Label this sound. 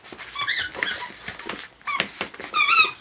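squeaky toy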